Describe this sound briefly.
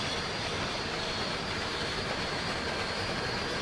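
A line of Shay geared steam locomotives passing slowly, with a steady clatter of running gear and wheels clicking over the rails.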